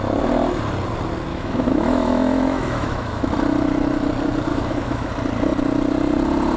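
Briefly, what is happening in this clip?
Motorcycle engine running on an off-road ride.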